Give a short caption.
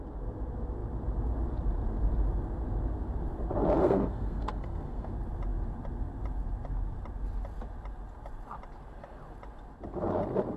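Car cabin road and engine noise in the rain.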